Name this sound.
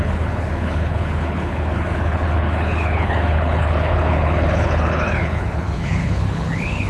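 crow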